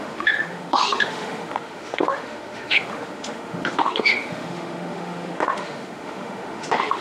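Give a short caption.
Tennis rally on a hardcourt.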